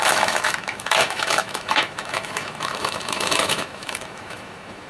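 A small plastic packet being crinkled and torn open by hand, with two sharp snaps about one and two seconds in.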